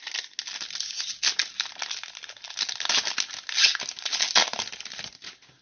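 A 2022-23 Panini Mosaic basketball card pack's plastic wrapper being torn open and crinkled in the hands, a dense crackle that stops about five and a half seconds in.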